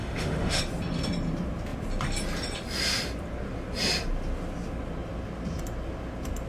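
A few sharp clicks and short swishing rustles of small objects being handled, loudest in the first half, then only faint ticks.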